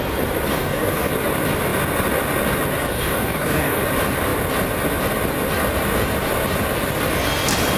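Heavy, steady wind rumble on a bike-mounted camera at highway speed, over the Honda CBR 125R's single-cylinder engine running.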